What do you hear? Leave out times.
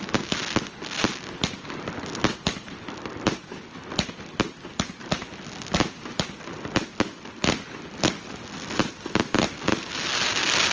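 Fireworks going off in a rapid string.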